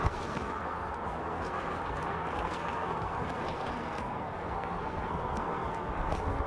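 Steady outdoor noise of wind buffeting the microphone and water along the shore, with a few faint taps.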